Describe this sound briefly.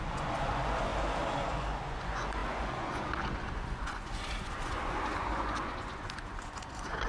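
A few sharp metallic clinks and one brief ringing clink from hand tools (socket wrench and sockets) handled under a car, over a steady low rumble.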